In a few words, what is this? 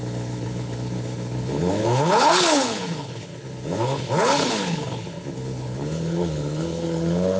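motorcycle engine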